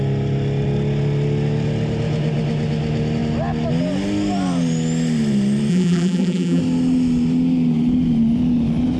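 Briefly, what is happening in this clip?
A Prostock pulling tractor's diesel engine at full power dragging the weight sled.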